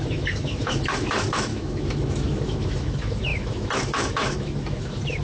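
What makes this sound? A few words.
knocking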